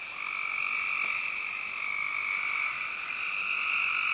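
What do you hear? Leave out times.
A dense chorus of frogs calling at night.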